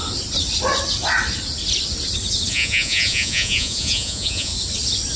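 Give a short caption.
Countryside dawn chorus: many small birds chirping densely and continuously over a steady high insect drone.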